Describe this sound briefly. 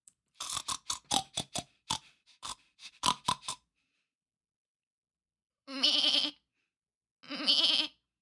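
A woman's voice imitating a goat or sheep.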